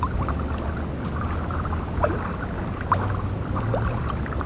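Water splashing and dripping around a small fishing boat, with scattered short, sharp splashes over a low steady hum.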